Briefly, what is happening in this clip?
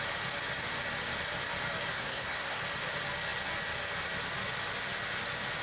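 Homemade lathe running, its electric motor driving the spindle through V-belts and pulleys.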